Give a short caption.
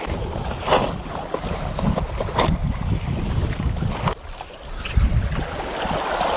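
Wind buffeting the microphone over lapping sea water.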